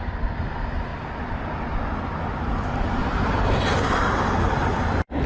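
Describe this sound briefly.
KTM 390 Duke's single-cylinder engine idling under a steady low rumble of wind and road noise.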